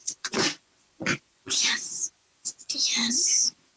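Short, breathy fragments of a person's voice, muffled and unclear, coming through a video call, with a few sharp clicks in the first second.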